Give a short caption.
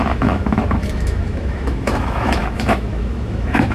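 Hands working at a taped cardboard shipping box, trying to get it open.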